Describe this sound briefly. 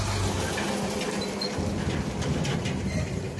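Wind buffeting the microphone in rough gusts.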